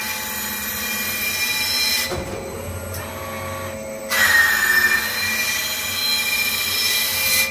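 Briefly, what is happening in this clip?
Spinning abrasive wheel grinding the arms of a metal five-star chair base held by a KUKA robot arm.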